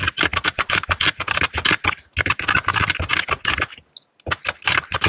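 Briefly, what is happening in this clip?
Keys of a wood-finish desktop calculator being tapped in quick runs of clicks while a column of figures is added up.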